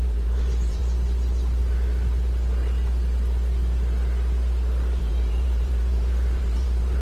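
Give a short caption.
A steady low hum, as of a motor or electrical equipment running, holds level throughout.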